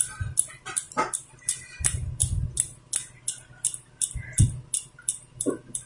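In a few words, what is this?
dough handling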